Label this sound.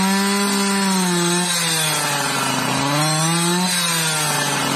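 brushcutter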